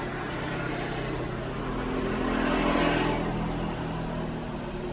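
A motor vehicle's engine running nearby, a steady noise with a low hum that swells about three seconds in and then eases.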